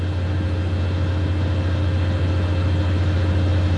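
A steady low hum with faint steady tones above it, slowly growing a little louder.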